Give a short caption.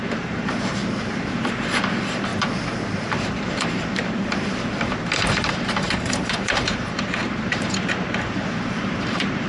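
Scattered small clicks and rattles of a screwdriver prying at the plastic connector locking tabs on the back of a steering-wheel airbag module as it is handled.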